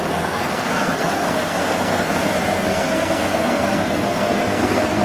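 A pack of small two-stroke moped engines running together as the riders pass, several engine notes at once over a steady loud drone.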